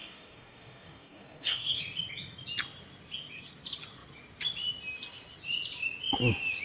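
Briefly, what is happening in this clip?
Several forest birds singing and calling at once: a dense chorus of quick high chirps and short series of falling whistled notes.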